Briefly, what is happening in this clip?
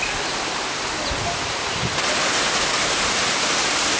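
Steady rushing outdoor noise with no pitch.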